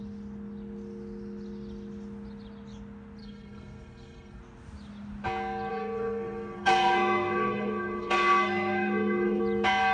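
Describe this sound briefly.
Church bell rung by hand from below, each strike ringing on over a long steady hum.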